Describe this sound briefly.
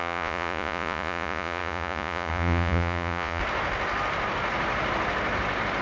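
US military vehicles, an M1 Abrams tank among them, moving along the street: a steady noise of engines and running gear.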